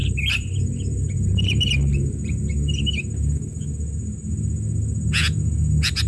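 Sooty-headed bulbul (kutilang) calls from a bird-luring recording: short bubbly chirping phrases, then a few sharp brief notes near the end. A steady high-pitched whine and a low rumble run underneath.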